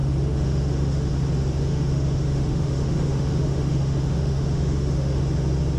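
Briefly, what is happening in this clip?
Helicopter in flight, heard from on board: a loud, steady drone of rotor and engine with a strong low hum that does not change.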